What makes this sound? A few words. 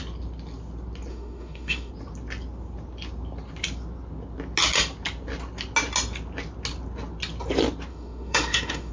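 spoon and bowl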